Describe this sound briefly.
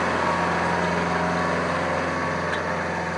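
Kioti compact diesel tractor running steadily as it pulls a cultipacker over freshly rototilled soil.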